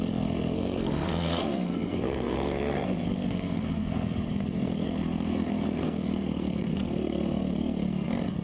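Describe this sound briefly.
Dirt bike engine running continuously and revving up and down as the bike is ridden over a rough dirt trail.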